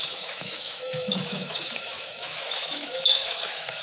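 Small birds chirping: repeated short, falling chirps over a quiet outdoor background, with one sharp click about three seconds in.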